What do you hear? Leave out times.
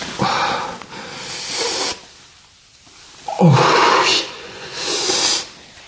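A man's bodily noises while relieving himself: breathy straining sounds.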